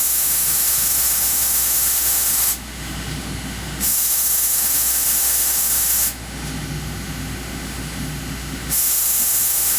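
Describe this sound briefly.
Kinetic K5000 plate drill machining a blind hole in 2-inch steel plate: a steady machine hum.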